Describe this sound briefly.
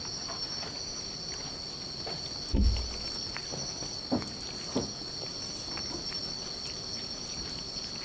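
Cats moving about a room: scattered soft taps and knocks.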